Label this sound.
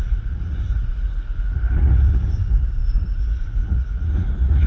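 wind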